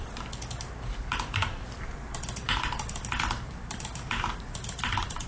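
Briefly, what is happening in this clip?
Computer keyboard typing: irregular keystrokes, single taps and short runs of two or three, with brief pauses between, as numbers are entered one after another.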